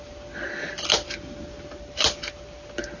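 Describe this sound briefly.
Spring-loaded, self-opening scissors snipping through the seam allowance of a sewn fabric bunny ear.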